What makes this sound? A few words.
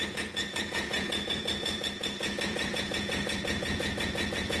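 hydraulic breaker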